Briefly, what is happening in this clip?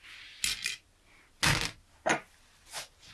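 Small metal parts set down one at a time on a wooden tabletop.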